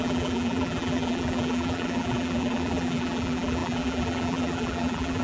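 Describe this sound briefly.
16mm film projector running: a steady mechanical hum with one strong low tone over an even whirring hiss, unchanging throughout, with no game sound.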